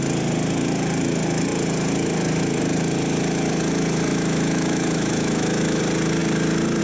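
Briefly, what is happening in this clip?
Karakat all-terrain vehicle's engine running steadily at close range, with slight wavers in its pitch.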